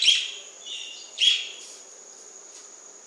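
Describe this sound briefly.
Cockatiel singing: a few short chirps.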